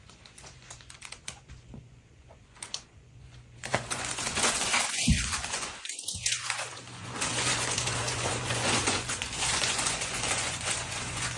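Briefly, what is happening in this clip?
Gift wrapping and packaging crinkling in irregular bursts as a present is unwrapped.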